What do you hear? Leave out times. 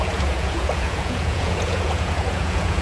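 Shallow river flowing over rocks, a steady rush, with wind rumbling on the microphone.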